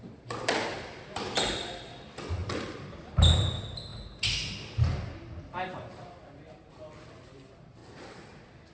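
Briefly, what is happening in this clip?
Squash rally: the hard rubber ball struck by rackets and hitting the court walls and floor, a run of sharp, irregularly spaced impacts, with short high squeaks of shoes on the wooden floor.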